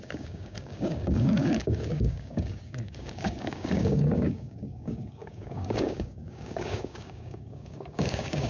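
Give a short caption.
Irregular rubbing, scrapes and knocks close to the microphone: handling noise from hands and a plastic box moving against the body-worn camera.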